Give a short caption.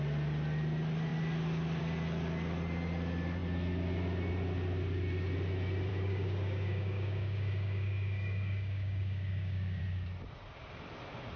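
Self-propelled John Deere forage harvester chopping maize.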